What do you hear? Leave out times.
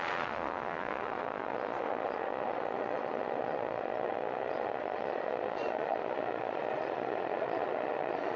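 Locomotive-hauled passenger trains rolling over a concrete railway bridge, heard at a distance.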